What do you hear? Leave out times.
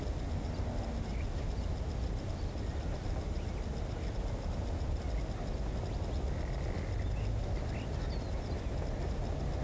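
Outdoor ambience: a steady low rumble of wind on the microphone.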